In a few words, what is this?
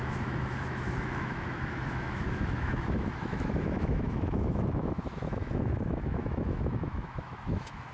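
wind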